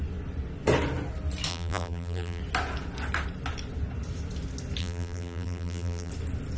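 Water from a handheld shower running and spattering onto a tiled floor, with a steady low hum underneath. A sharp splash comes about half a second in, followed by several more splashes over the next few seconds.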